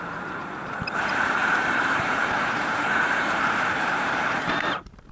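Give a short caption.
Hot-air rework station blowing a steady rush of air.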